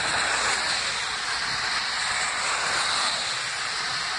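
Steady hiss of a heavy downpour, with traffic swishing through standing floodwater on the road.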